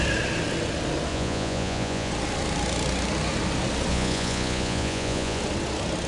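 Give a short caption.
Go-kart engines running on an indoor track in a large hall: a steady din of small engines whose pitch rises and falls as karts pass by.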